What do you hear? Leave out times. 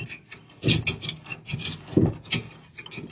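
Screwdriver scraping and picking dirt and grit out of an electrical outlet box, a run of short, irregular scratches and clicks.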